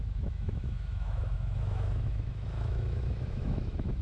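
Kawasaki Ninja 250 SL's single-cylinder engine running steadily as the bike rides along a wet road, under a heavy low rumble of wind on the helmet microphone.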